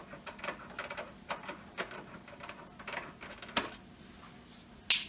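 Hand screwdriver working a screw out of a desktop computer's sheet-steel case: a run of irregular light clicks and ticks of the bit and screw against the metal, with one sharper click about five seconds in.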